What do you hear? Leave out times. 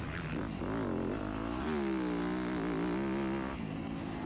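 Yamaha YZ250F's four-stroke single-cylinder engine heard onboard during a motocross race, its pitch climbing and falling over and over as the throttle is opened and closed.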